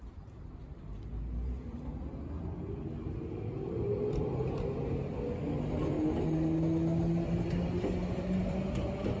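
Budapest HÉV suburban electric train pulling away from the platform. Its motor hum climbs steadily in pitch and grows louder as it gathers speed, with sharp wheel clicks over the rails in the second half.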